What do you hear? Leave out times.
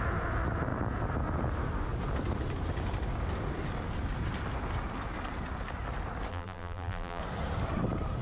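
Wind buffeting the microphone while riding an off-road motorbike around a dirt track.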